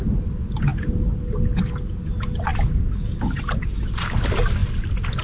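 Small waves lapping and splashing against a fibreglass bass boat's hull, with scattered small ticks, over a steady low wind rumble on the microphone.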